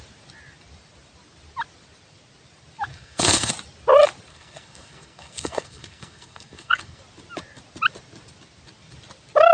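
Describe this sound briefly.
Young grey francolins giving short, soft calls, a note or two at a time with pauses between.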